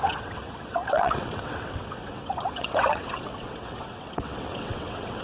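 Shallow water lapping gently over sand, with a few soft little splashes and one sharp click about four and a half seconds in.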